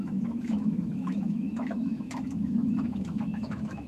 Antakalnis, Lithuania, on the bridge
small microphones hidden between the boards of the bridge - to hide from strong wind